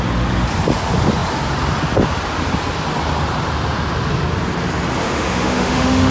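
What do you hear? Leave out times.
Road traffic: car engines running and passing close by, with a couple of light clicks.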